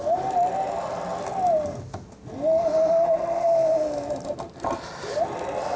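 Original Prusa i3 MK2 axis pushed back and forth by hand on freshly lubricated smooth rods, its belt and unpowered stepper motor giving a whirring whine that rises and falls in pitch with each stroke. There are three strokes, with a short click between two of them.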